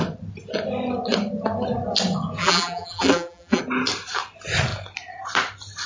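Biting and chewing pieces of a fired clay pot (matki): a string of sharp crunches between quieter grinding chews, the loudest crunch about two seconds in.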